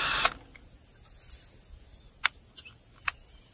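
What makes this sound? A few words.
drill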